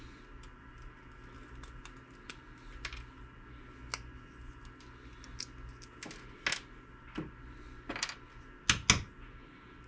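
Small plastic parts being pried and picked apart with pliers: scattered light clicks and ticks, with two sharper clicks close together about eight and a half seconds in.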